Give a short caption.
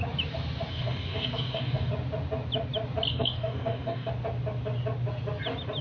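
A young chicken peeping over and over in short, high cheeps, with stretches of quick, lower clucking notes, over a steady low rumble.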